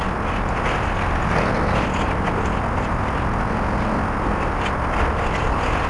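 Hydraulic excavator demolishing a concrete building: a steady low rumble with light, irregular clicking and crackling of breaking debris.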